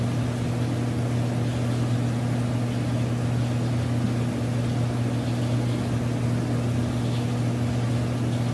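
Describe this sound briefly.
Steady electrical hum of aquarium equipment: two low tones held without change over an even hiss.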